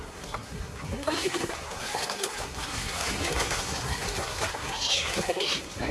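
Pool water splashing and sloshing continuously close by as two people move about in it, with a heavy low rumble under the splashing.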